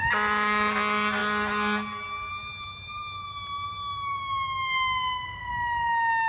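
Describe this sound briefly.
Fire department emergency vehicle siren wailing: a slow falling wind-down.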